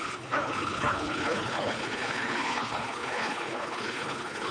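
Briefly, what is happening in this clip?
Dogs barking and yelping excitedly among a murmur of voices while greyhounds run, with a faint steady hum underneath.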